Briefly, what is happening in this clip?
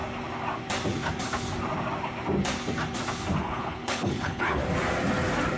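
Haas SL-10 CNC lathe running a cycle.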